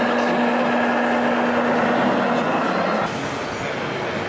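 Busy exhibition-hall noise with a steady low drone that stops about two and a half seconds in. Just after, the sound cuts abruptly to a slightly quieter hall background.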